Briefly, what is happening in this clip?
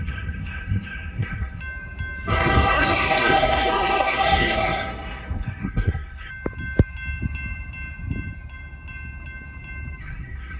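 Railroad crossing bell ringing steadily as a BNSF local train approaches.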